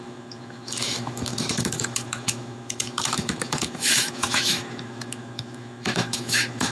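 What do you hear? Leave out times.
Typing on a computer keyboard.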